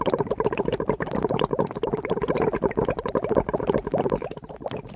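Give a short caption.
Water boiling.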